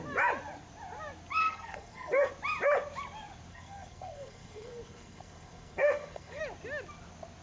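A dog barking repeatedly, short sharp barks singly or in pairs, the loudest about five and a half seconds in and a few fainter ones in between.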